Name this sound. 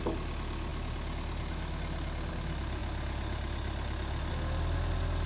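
excavator engine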